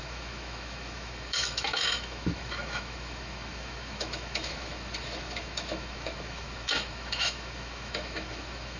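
Small metal tools and parts being handled at a drill press: a quick cluster of sharp metallic clinks about a second in and two more near the end, over a faint steady hum.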